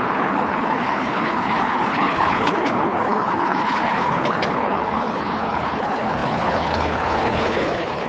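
Busy road traffic: cars passing in a steady wash of tyre and engine noise. A deeper engine rumble comes in from about four and a half seconds in, as a double-decker bus goes by.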